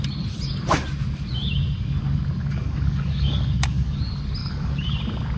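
A songbird repeats short warbled phrases every second or two over a steady low hum, with a sharp click about a second in and another near four seconds.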